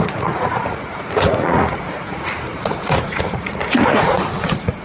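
Cardboard box being opened by hand: packing tape pulled away and cardboard flaps scraping and rustling in a few short bursts.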